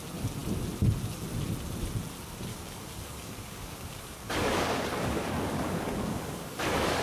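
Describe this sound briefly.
Thunderstorm: steady heavy rain with rolling thunder.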